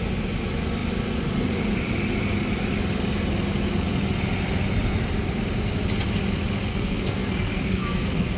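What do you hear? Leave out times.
Forklift engines running steadily with a low hum as a heavy crate is pushed into place.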